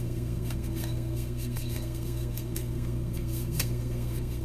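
A few faint, scattered clicks and taps of a pistol slide being handled and wiped with a cloth, over a steady low hum.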